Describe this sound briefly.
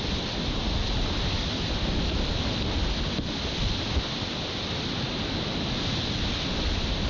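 Steady, loud rushing of class 4 whitewater rapids heard from a kayak running them, with no break.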